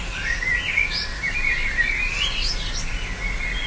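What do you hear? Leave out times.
Dawn chorus: many songbirds singing at once, their busy, overlapping phrases running without a break, over a steady low background rumble.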